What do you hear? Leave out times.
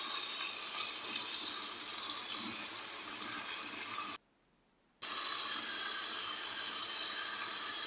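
Minced beef and mixed vegetables sizzling steadily in a frying pan while a wooden spoon stirs them.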